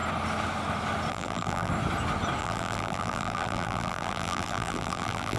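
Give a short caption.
Komatsu D65PX crawler bulldozer's diesel engine running steadily under load as it pushes a pile of dirt forward on its tracks.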